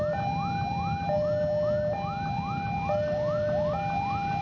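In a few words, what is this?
level crossing alarm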